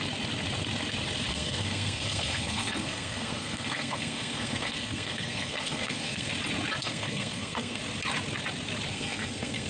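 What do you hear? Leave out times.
Opak crackers frying in hot oil: a steady sizzle with irregular sharp crackles and pops.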